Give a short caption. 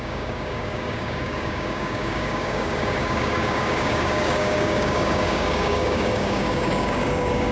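Freight wagons rolling past with a bell ringing fast.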